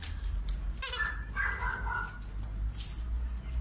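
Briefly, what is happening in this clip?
A plush squeaky toy squeaking in two clusters of short pitched squeaks as a Boerboel chews it, with chewing clicks between.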